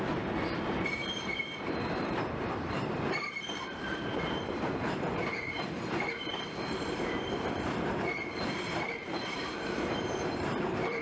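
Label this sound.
subway train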